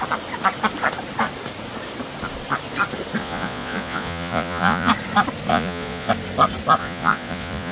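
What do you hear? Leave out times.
Animal calls, many short ones in a row.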